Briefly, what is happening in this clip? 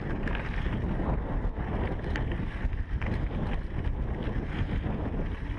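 Wind buffeting a chest-mounted GoPro's microphone while riding a bicycle, a steady rumbling rush.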